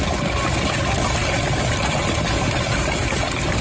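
Steady stream of water pouring from a metal pipe spout and splashing into a hollowed-log trough, a continuous even rush.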